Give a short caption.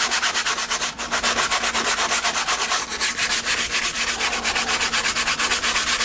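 Sandpaper on a hand pad rubbed in quick, short back-and-forth strokes over the resin-coated fiberglass skin of a balsa model airplane fuselage, sanding out the final coat of resin.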